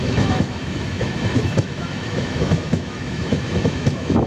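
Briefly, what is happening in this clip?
Udyan Express passenger train running at speed: steady rumble of the coach with a dense, irregular clatter of wheels over the rail joints.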